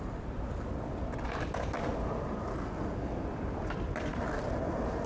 A skater is doing his stuff and a biker pass nearby.